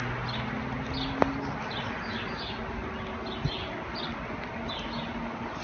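A small bird calling over and over, short falling chirps about twice a second, over a steady outdoor hiss with a faint low hum; a single sharp click a little under one and a half seconds in.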